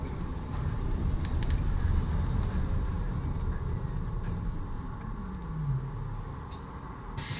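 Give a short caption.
MAZ 203T70 trolleybus running, heard from inside the cabin: a low rumble.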